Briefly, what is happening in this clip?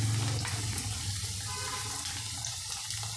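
Besan-battered green chilies deep-frying in hot oil in an iron kadhai, a steady sizzle.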